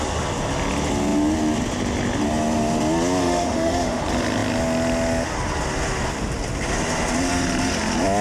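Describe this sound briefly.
Off-road motorcycle engine running hard, its pitch rising and falling again and again as the throttle opens and closes, with heavy wind noise on the microphone.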